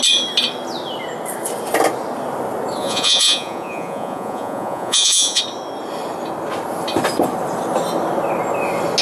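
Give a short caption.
Metal clinks and knocks as the finned aluminium cylinders and head of a two-stage air compressor pump are handled and fitted onto the crankcase, coming in irregular clusters of short taps over a steady background hiss.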